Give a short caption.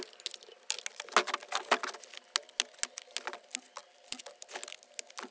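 Foam packing and plastic wrap being pulled off a new e-bike, rustling and crinkling in a string of irregular sharp crackles.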